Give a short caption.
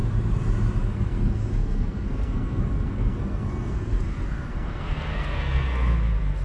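Chevrolet Camaro's engine heard from inside the cabin, pulling up through the gears of its manual gearbox.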